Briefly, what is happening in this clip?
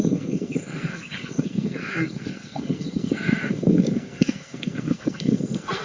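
Two dogs play-fighting, with irregular growls, grunts and scuffling that come and go in bursts.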